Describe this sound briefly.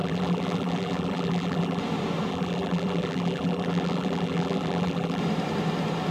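Power XL air fryer running at 370 °F, its fan giving a steady, even hum with a strong low tone.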